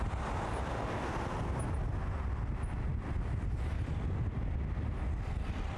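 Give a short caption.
Steady road noise of a moving vehicle heard from on board: a constant low rumble of engine and tyres with a wash of wind and traffic noise.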